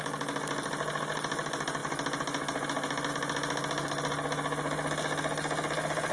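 Wilesco D16 model steam engine running fast, a rapid, even chuffing of exhaust beats as it picks up speed, with a steady low hum underneath.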